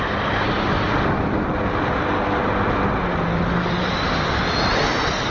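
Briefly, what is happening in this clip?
RC model Cessna 350's motor and propeller running hard, heard from a camera on the wing: a steady high whine over heavy propeller and wind rush.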